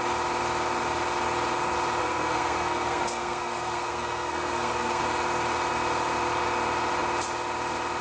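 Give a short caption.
29-gallon air compressor running with a steady hum while a SprayIt LVLP spray gun sprays paint, its air hissing in passes.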